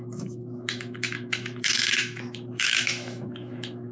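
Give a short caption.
Marbles and small plastic toys clattering, clicking and knocking irregularly on a wooden table and the floor as they are handled, dropped and roll.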